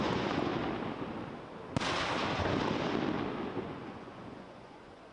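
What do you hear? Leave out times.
Aerial firework shells bursting in a professional display.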